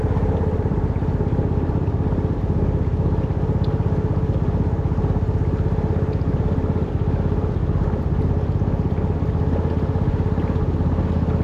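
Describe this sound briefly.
Small boat's engine running steadily: a continuous low drone with a fast, even flutter, very noisy.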